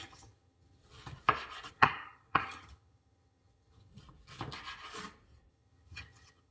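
Kitchen knife slicing a red bell pepper into strips on a wooden cutting board: a few irregular cuts, each ending in a knock of the blade on the board, the loudest a little over one and a half seconds in.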